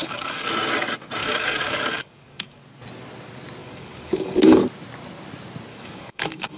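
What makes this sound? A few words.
scrubbing brush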